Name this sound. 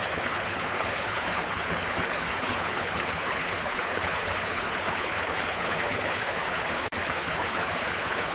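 waterfall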